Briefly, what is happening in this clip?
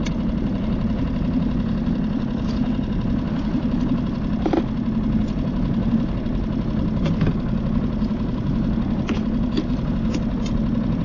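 Small outboard motor idling steadily.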